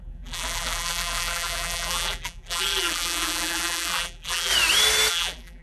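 Drill spinning a cotton swab to scrub out a carburetor with carburetor cleaner, run in three short bursts. The motor's whine drops in pitch and recovers within the later bursts.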